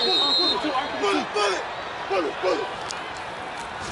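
Men's voices shouting short calls on a football field, growing fainter and dying away over about three seconds. A thin high tone rings briefly at the start.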